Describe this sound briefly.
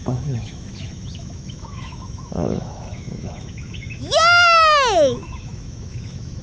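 Riverside insects droning steadily at a high pitch, with scattered bird chirps and a few sharp knocks and taps.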